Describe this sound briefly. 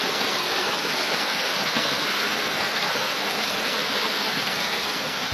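A small stream running over stones.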